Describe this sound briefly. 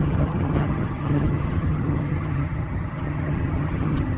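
Boeing 747's four jet engines at takeoff thrust: a deep, steady roar heavy in bass, with a constant hum under it, as the jet lifts off and climbs away.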